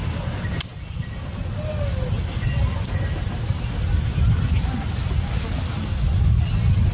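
Steady high-pitched insect chorus, crickets or cicadas, over a low rumble. A single loud, sharp click about half a second in, with a much fainter click a couple of seconds later.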